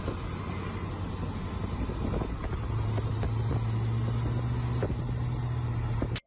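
A car engine running steadily with a low drone that grows louder about two and a half seconds in, over general outdoor noise. The sound cuts out abruptly for a moment near the end.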